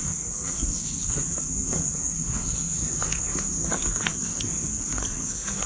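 A steady, high-pitched chorus of summer insects in the woods, with scattered footsteps of people walking on the trail.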